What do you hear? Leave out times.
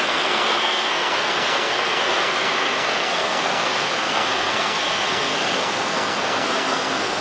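A coach bus's diesel engine running close by, growing louder as the bus pulls away.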